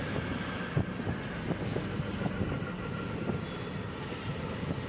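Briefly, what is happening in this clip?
Auto-rickshaw engine running and road and wind noise heard from inside the open-sided cab as it moves through traffic.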